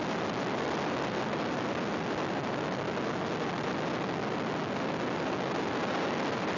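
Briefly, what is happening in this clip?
Helicopter in flight heard from inside the cabin: a loud, steady rush of engine, rotor and air noise.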